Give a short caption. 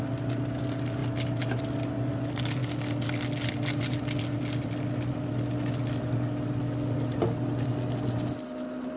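Chicken pieces sizzling and crackling in a hot pan. A steady electrical hum runs underneath.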